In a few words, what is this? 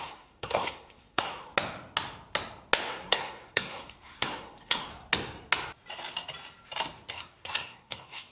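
hammer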